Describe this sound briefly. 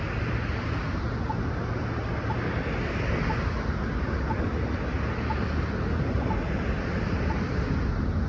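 New Flyer XDE40 diesel-electric hybrid bus standing with its drive running: a steady low hum.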